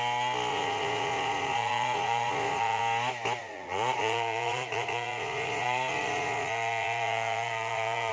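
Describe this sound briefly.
Two-stroke chainsaw running at full throttle while cutting into the trunk of a large merbau hardwood tree. Its engine pitch wavers up and down continuously as the chain loads in the wood, dipping sharply a few times.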